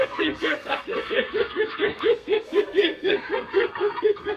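A man laughing in a long unbroken run of short 'ha' pulses, about four or five a second, at an even pitch.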